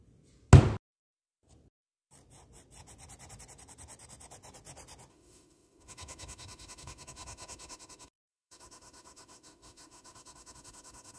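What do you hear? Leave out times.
Coloured pencil shading on paper: quick, steady back-and-forth strokes rubbing and scratching, in several stretches that cut off abruptly.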